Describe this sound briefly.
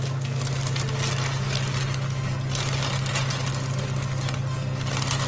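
Plastic bag crinkling as dry noodles are tipped out of it into a wok of simmering broth, in irregular bursts, over a steady low hum.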